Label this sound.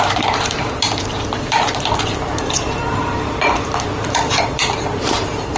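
spoon stirring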